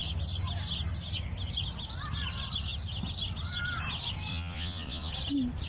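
Many small birds chirping in a dense, unbroken chatter over a steady low rumble, with one short low note about five and a half seconds in.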